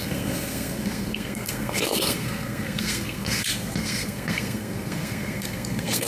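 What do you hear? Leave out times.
Eating rice and dal by hand from a steel plate.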